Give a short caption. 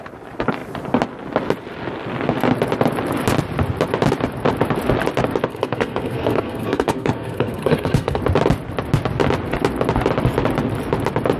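Fireworks display in a dense barrage.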